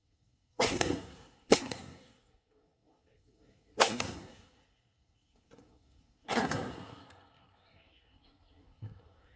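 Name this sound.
rifle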